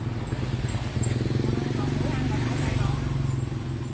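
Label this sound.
motorbike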